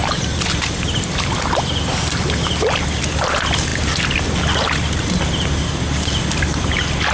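Hands splashing and sloshing in shallow muddy paddy water while groping for fish by hand. A handful of irregular splashes comes at uneven intervals.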